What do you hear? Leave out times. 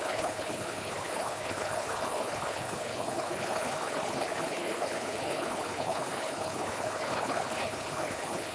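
Vacuum cleaner running steadily, its hose sucking at a down jacket and the loose down feathers around it.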